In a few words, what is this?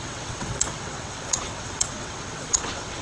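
computer mouse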